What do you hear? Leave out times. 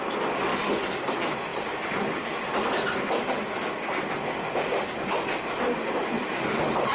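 Running noise at the gangway between two coupled KiHa 28 and KiHa 52 diesel railcars in motion: a steady loud rumble of wheels on rail, broken by a few sharp metallic clanks and rattles from the steel gangway plates shifting against each other.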